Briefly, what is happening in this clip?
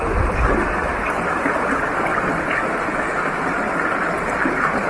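Jemez River running shallow over rocks: a steady rush of flowing water.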